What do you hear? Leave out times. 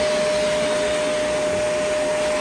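Shark upright vacuum cleaner running steadily as it is pushed over a tile floor, its motor giving a constant whine over the rush of air.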